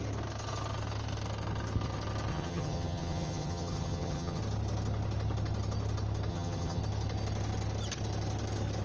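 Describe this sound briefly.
John Deere 997 zero-turn mower's diesel engine running steadily as the mower drives.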